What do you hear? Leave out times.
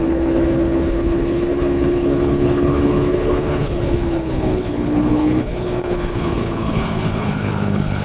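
A 110cc Ohvale automatic minibike's engine held at high revs, dipping briefly in pitch a few times as the throttle is eased and picking back up.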